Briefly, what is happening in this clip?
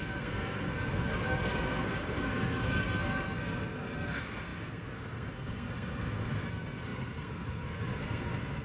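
Boeing 777-200F's two GE90 turbofans at takeoff thrust during the takeoff roll.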